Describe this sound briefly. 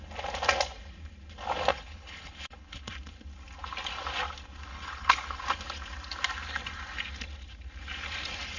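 Rustling and crackling of spruce twigs and undergrowth in irregular bursts, with a few sharp snaps, as a thin dead spruce trunk is moved through the brush.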